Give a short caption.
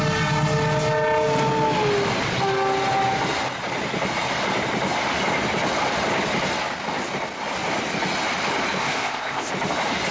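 Diesel locomotive's multi-tone air horn sounding two long blasts.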